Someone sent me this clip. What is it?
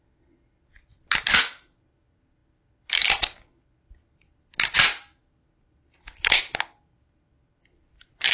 Taurus G2c Uncut Foley
Full uncut foley of my 9mm Taurus G2c. Multi-Purpose. Recorded indoors using a Blue-Yeti microphone. Cleaned in Audacity.
holster, 9mm, zip, reload, weapon, game, military, gun, pick-up, unzip, Taurus, click, slide, velcro, glock, shooter, war, equipment, belt, handgun, fabric, inspect, backpack, foley, inventory, pistol, police, firearm